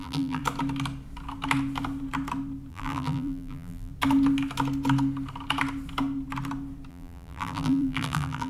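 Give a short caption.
Typing on a computer keyboard in quick bursts of keystrokes with short pauses between them, entering numbers into a spreadsheet.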